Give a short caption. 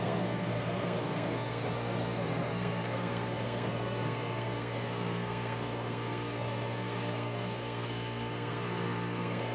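Stick arc welding with a nickel electrode on cast iron: the arc hisses steadily and without a break over a steady low hum, as a bead is run along a crack in a cast iron hydraulic reservoir.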